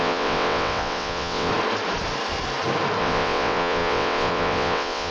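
Steel wire ring forming and welding machine running: a loud, steady, even machine noise with a faint steady tone through it.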